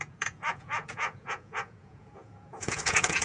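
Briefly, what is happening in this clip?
Caged Javan mynas.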